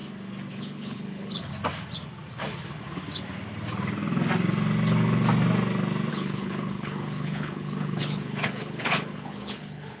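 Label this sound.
vehicle engine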